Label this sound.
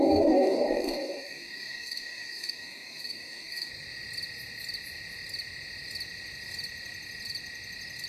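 wolf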